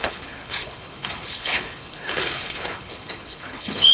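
A few light clicks and rustles of cut motor lead wires being handled and tossed into a scrap-wire bucket. Birds chirp briefly near the end.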